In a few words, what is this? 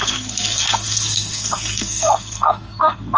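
chicken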